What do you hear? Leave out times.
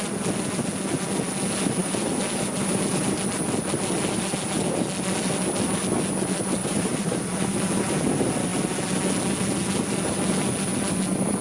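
Rotor aircraft in steady flight, heard from on board: a constant rushing rotor noise with a steady hum and a thin high whine held throughout.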